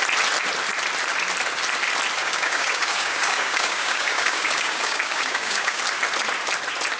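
Audience applauding steadily, the dense clatter of many hands clapping.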